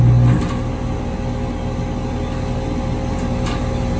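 Steady low hum of running pool equipment, with a few faint steady tones in it. A deeper hum drops away about half a second in.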